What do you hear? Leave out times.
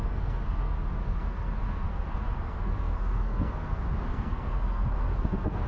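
A diesel engine idling steadily: a low, even rumble that holds the same level throughout.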